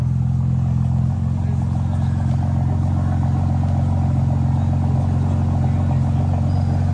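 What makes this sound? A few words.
car engine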